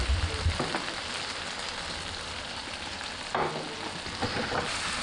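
Chicken and onions sizzling steadily in rendered sheep tail fat in a wide pan on a gas burner, nearly cooked through. A few sharp clicks and knocks sound over the sizzle, the loudest a little under three and a half seconds in.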